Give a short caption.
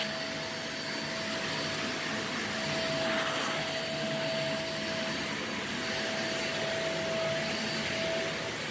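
Corded two-in-one stick vacuum cleaner running with a steady high whine over a rush of air.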